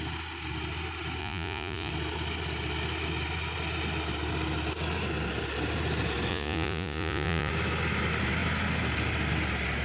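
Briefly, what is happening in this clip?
Sonalika DI-50 RX tractor's diesel engine running steadily under load while pulling a rotary tiller through wet paddy mud.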